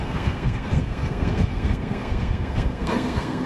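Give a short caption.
Shiv Ganga Express sleeper-class coach running along the track, heard from inside the coach: a steady, loud rumble of wheels and coach on the rails.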